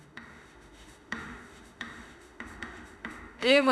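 Chalk writing on a chalkboard: about five short scratchy strokes in a row, with a man's voice coming in near the end.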